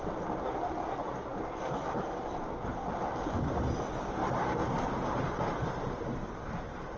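Passenger train running past close by: a steady rumble of carriages with wheels clattering over rail joints, and a few louder knocks about halfway through.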